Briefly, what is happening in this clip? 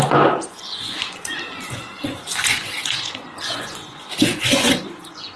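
A large kitchen knife working on a whole pike on a wooden cutting board: a series of knocks and short cutting scrapes of blade and fish on the board.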